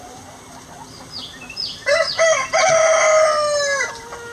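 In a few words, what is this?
rooster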